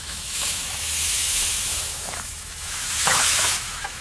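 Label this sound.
hiss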